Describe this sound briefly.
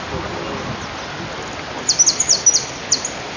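Jilguero (finch) singing: a few faint high chirps.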